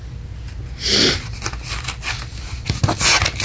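Paper pages of a CD insert booklet being handled and turned: a brief papery rustle about half a second in, then a quicker flurry of crinkles and small clicks near the end.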